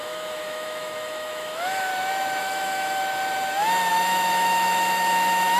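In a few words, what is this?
cooling fan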